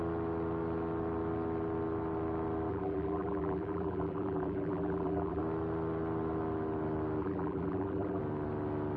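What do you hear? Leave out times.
Paramotor engine and propeller running steadily in flight, the pitch sagging slightly.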